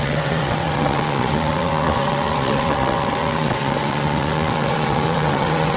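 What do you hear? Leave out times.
25-foot center-console boat running at full throttle: a steady engine drone, with wind buffeting the microphone.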